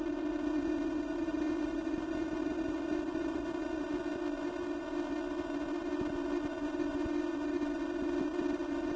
rising-tension-glitchy
Glitchy tension atmosphere.
scary, glitch, tension, unsettling, suspense, drama